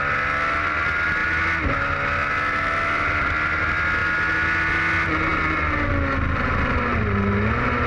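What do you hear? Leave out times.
Aprilia RSV Mille's V-twin engine run hard on a race track, its note climbing and dropping with the throttle and gear changes.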